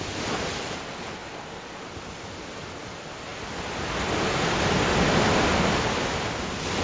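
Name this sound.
ocean waves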